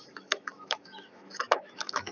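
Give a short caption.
Clear transfer tape being peeled by hand off a vinyl decal on a car's rear window glass, crinkling and crackling in a run of sharp little clicks.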